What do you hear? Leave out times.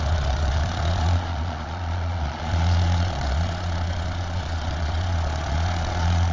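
Massey Ferguson 246 4WD tractor's diesel engine running steadily under load as it drives a rotavator through the soil, growing slightly fainter in the later part as it moves away.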